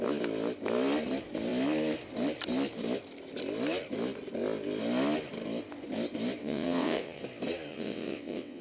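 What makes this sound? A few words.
dirt bike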